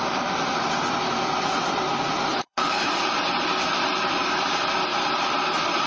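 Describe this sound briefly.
Small feed pellet production line running: its mill, pellet press and conveyor make a loud, steady machine noise with a constant high whine.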